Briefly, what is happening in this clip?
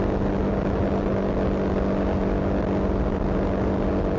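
Vehicle engine running at a steady speed with road noise: a constant hum that does not rise or fall.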